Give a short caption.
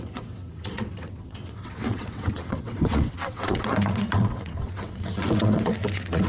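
Plastic lattice panel and plastic tub being handled and shifted, with irregular clacks, knocks and scrapes.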